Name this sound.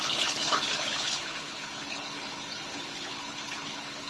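drain water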